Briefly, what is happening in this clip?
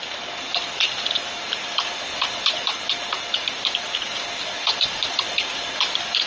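Computer keyboard keys being typed: irregular short runs of sharp clicks with brief pauses between them, as a command is entered.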